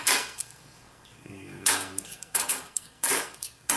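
Half-dollar coins clinking as they are set one at a time onto a stack on a wooden table: sharp metallic clinks, a few at first, a pause of about a second, then several more.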